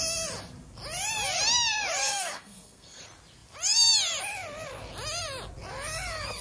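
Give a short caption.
Newborn kittens mewing: a rapid, continuing string of short, high-pitched cries that rise and fall, sometimes overlapping.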